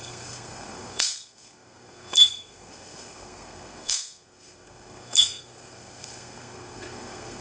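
S.T. Dupont Ligne 2 lighter's hinged lid snapped shut and flicked open, twice over, about a second apart. Each opening gives the lighter's signature 'ping', a high ringing note that hangs briefly; each closing is a sharp click that stops dead.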